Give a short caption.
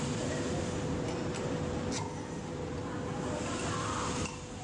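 A steady mechanical hum with a few sharp clicks and rattles as a hand-held circular saw's base plate is tilted and set.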